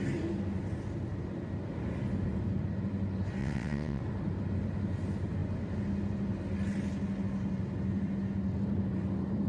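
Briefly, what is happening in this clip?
Motor vehicle on the move: a steady low engine hum with road noise.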